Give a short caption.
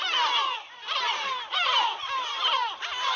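A colony of gulls calling all at once: a dense, unbroken chorus of many overlapping calls.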